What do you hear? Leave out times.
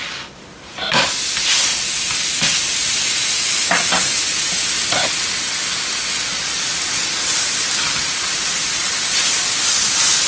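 Buttered roti sizzling on a hot flat griddle.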